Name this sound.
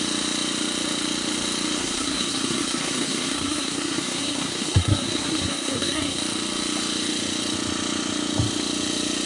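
engine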